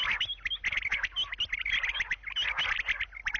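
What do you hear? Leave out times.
Common quail calling in a dense, rapid, continuous chatter.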